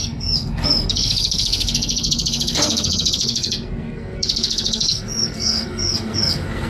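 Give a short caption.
Male ciblek gunung, a prinia, singing persistently in its cage.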